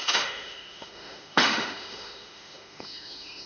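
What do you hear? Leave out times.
Footsteps through grass, with several sharp knocks.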